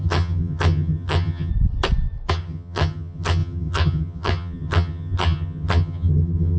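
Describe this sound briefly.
Firewood being chopped by hand.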